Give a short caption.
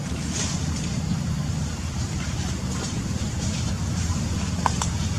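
A steady low rumble under indistinct background voices, with a few sharp clicks scattered through it.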